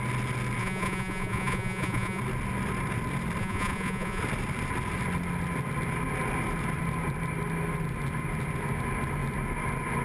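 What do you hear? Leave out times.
Vintage race car engine running hard at speed, heard from an onboard camera in the open cockpit with wind noise. Its pitch climbs slowly along the straight.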